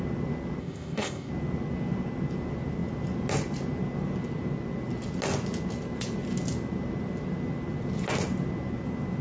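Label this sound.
coins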